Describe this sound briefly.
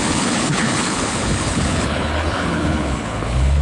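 Off-road vehicles driving through deep floodwater across a ford, in three cuts. First, water rushing and splashing around a new Land Rover Defender.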